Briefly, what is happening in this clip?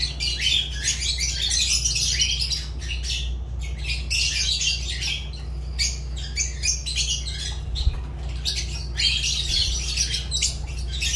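Fischer's lovebirds (Agapornis fischeri) chattering and squawking in rapid, shrill, near-continuous bursts.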